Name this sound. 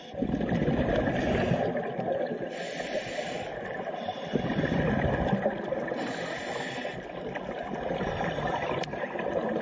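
scuba regulator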